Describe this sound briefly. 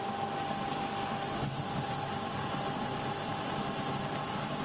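Air blower running steadily with a constant whine, blowing air into a drip-style waste-oil burner in a drum furnace during light-up; its air inlet is partly blocked off.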